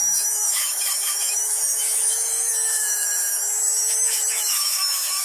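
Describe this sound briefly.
Dremel rotary tool with a double-cut tungsten carbide burr grinding through the hardened steel outer ring of a locking wheel nut: a loud, steady high whine that wavers slightly in pitch as the burr is pressed into the steel.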